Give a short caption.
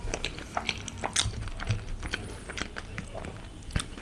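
Close-miked chewing of a mouthful of rice and chicken malai tikka, with irregular wet mouth clicks and smacks.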